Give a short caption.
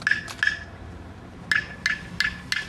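A small hand percussion instrument struck with a clear ringing pitch.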